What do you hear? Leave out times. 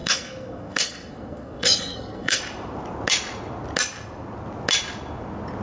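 CO2 airsoft pistol firing about fourteen shots at an uneven, fairly quick pace, some in fast pairs. Each shot is a sharp crack with a brief ringing tail.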